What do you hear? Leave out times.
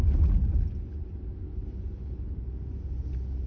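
Inside a moving car's cabin: a steady low rumble of engine and tyres on wet pavement.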